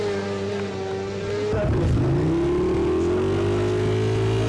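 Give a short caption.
Racing engines at full throttle, pitch rising and falling through gearshifts as the machines pass. First a Ducati superbike.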